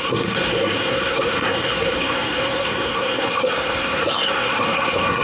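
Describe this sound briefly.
Underwater ambience: a steady faint hiss scattered with small sharp clicks and crackles, with a soft trickle of water or bubbles.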